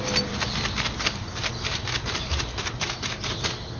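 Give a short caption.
A crumpled sheet crinkling as it is dabbed and pressed onto wet spray paint to texture it.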